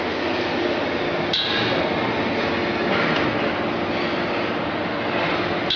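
Vacuum membrane press running in its automatic cycle: a steady, even rush of machine noise, broken by two sharp knocks about four seconds apart.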